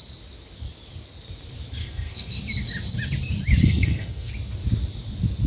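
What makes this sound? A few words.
songbird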